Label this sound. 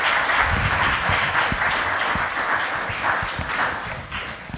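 applause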